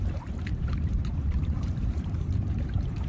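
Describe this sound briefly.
Low steady rumble of wind on the microphone, with faint scattered splashes and drips of water.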